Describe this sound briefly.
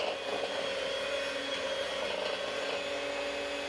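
Electric hand mixer running steadily, its beaters churning butter and powdered sugar for buttercream in a ceramic bowl. The motor's whine shifts in pitch now and then as the load changes.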